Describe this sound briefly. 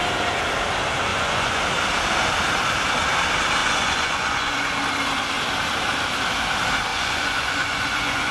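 Container freight train hauled by an SNCF BB 27000 electric locomotive rolling past, its wagons giving steady wheel-on-rail noise.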